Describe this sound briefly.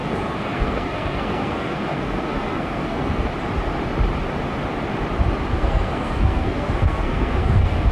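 Distant waterfall: a steady, even rushing of falling water heard from across a gorge.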